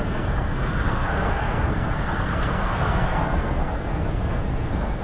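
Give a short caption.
Steady engine and road noise heard inside a lorry's cab while cruising at motorway speed.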